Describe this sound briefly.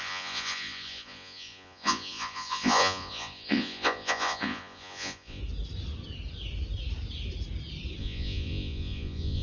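Birds chirping.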